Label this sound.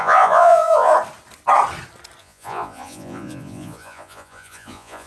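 animal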